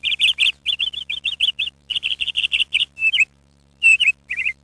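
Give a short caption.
Lovebird chattering.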